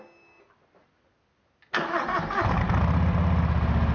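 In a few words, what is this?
motorcycle engine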